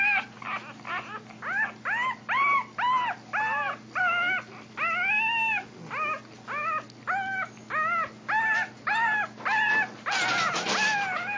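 One-week-old English bulldog puppies crying: a steady string of short, high whimpering cries, about two a second, each rising and falling in pitch. The cries grow louder and rougher about ten seconds in.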